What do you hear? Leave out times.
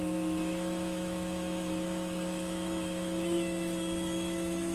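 Two people doing the bhramari 'bee breath' hum with closed mouths.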